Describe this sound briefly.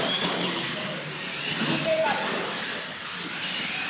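Radio-controlled monster trucks racing, their small electric motors whining, the pitch rising and falling with the throttle.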